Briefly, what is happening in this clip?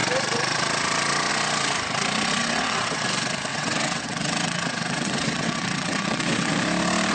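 Trial motorcycle engines running and revving up and down as riders pick their way over rocks and roots, with the engine note rising and falling in places.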